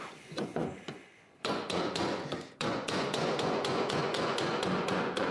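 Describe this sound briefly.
Hammer blows on old timber floorboards as they are prised up.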